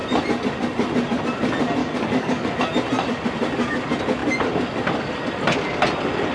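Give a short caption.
Narrow-gauge steam train of the Talyllyn Railway running slowly, heard from aboard, its wheels clicking over the rail joints.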